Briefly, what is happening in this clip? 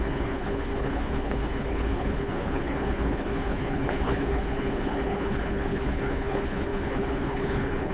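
Steady low rumble and hum of a standing freight train's idling diesel locomotive.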